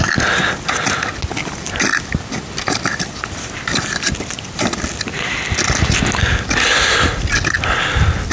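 Crampon footsteps crunching and scraping on the glacier's icy snow, an irregular run of short crunches, with a longer rush of noise about six and a half seconds in.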